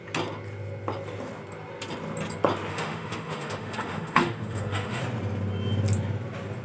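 Wooden spatula stirring a thick, gel-like cornflour halwa mixture in a steel kadai, scraping with several sharp knocks against the pan, over a low steady hum.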